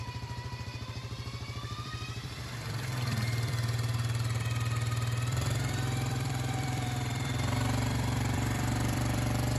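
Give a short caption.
ATV engine running steadily.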